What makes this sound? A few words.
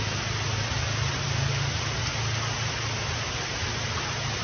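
ambient noise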